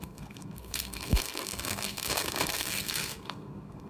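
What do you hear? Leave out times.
Plastic shrink-wrap being cut and peeled off a Blu-ray case.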